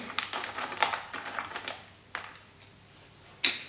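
Chunks of ice clicking and crunching against each other and the plastic tub as hands dig into and shift them. A quick run of clicks in the first two seconds, then a single click past the middle and a short crunch near the end.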